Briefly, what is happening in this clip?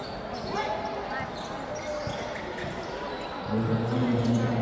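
A 3x3 basketball game in play: the ball bouncing on the hard court and players' sneakers squeaking, over voices of players and onlookers.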